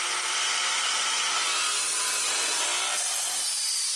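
Hinge boring machine with a 56C frame motor running, its multi-spindle boring head drilling the hinge cup and screw holes into plywood: a loud, steady whir with cutting noise, easing slightly near the end.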